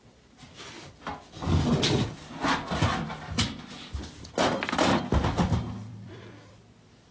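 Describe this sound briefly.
Metal clanks, knocks and scraping as an ECM blower motor is worked loose and pulled out of its sheet-metal blower housing.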